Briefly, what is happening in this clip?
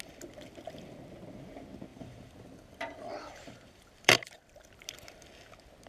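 Handling noise of a fishing rod and reel as a pickerel is reeled in and swung up out of the water: scattered clicks and rubbing.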